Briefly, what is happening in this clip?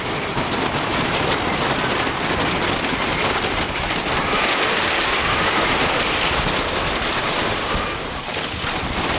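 Flyer Comet wooden roller coaster train clattering and rattling over its track at speed, a loud steady din heard from on board.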